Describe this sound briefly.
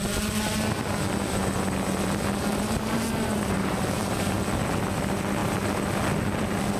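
Multirotor drone's electric motors and propellers heard from its onboard camera.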